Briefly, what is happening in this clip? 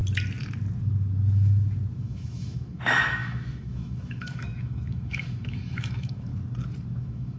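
Water poured from a stainless steel saucepan into a glass bowl of gelatin sheets, splashing and dripping.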